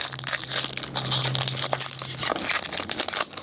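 A foil trading-card pack wrapper crinkling and tearing as it is handled, with cards rustling, in a fast run of crackles that thins out about three and a half seconds in.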